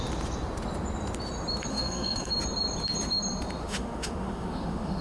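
Outdoor park ambience: a steady low hum and hiss, with a small bird's high chirps repeated evenly several times a second starting about one and a half seconds in, and a few faint clicks.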